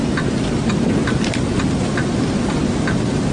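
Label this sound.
clock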